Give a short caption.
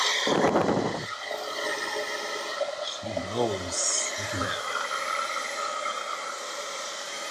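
Amarine Made inline blower switched on and running, a loud steady whir with a hum in it, starting abruptly.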